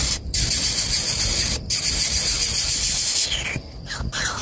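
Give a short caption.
Greater coucal chick giving loud, harsh hissing begging calls as the adult arrives at the nest with food.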